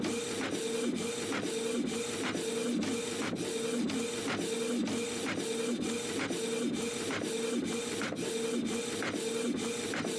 Sound effects > Objects / House appliances
Printing an 8 page Homework assignment on the Canon TS3720 printer. In all, 8 pieces of paper were printed. To get this sound, my printer expert friend placed two small microphones inside the printer facing away from each other. Please do not attempt this yourself. I had a technician assist me in getting these recordings. Thank you.